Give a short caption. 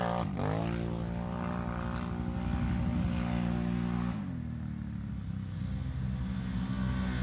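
ATV engines run hard through mud, revving up and easing off again and again.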